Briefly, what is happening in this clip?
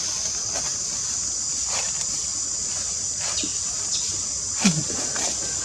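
Steady high-pitched insect drone throughout.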